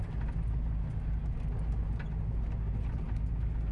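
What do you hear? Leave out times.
An RV's engine and tyres heard from inside the cab while it drives on a gravel road: a steady low drone with light scattered rattles.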